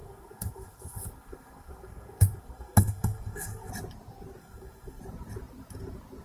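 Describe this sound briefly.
Steel vernier caliper handled against a steel MGN15 linear rail and carriage: scattered clicks and light metal knocks as the jaws are slid and set on the rail.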